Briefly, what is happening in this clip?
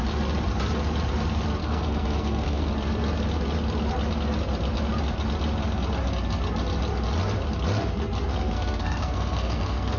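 Dirt late model race car's V8 engine idling steadily.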